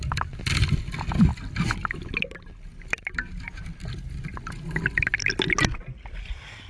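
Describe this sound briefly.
Water heard from a submerged action camera: muffled gurgling and sloshing with many irregular clicks and knocks over a low rumble, opening with a sharp splash as it goes under.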